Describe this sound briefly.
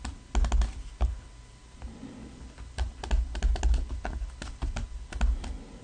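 Stylus tapping and clicking on a tablet screen as words are handwritten.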